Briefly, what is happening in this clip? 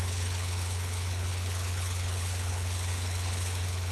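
Side lifter's engine running steadily at a constant speed while the lifting arm works.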